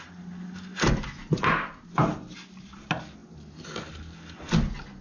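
Beavercraft hook knife cutting into the wood of a carved dish: a longer scrape at the start, then about five short, separate slicing strokes. The blade is sharp and takes clean cuts.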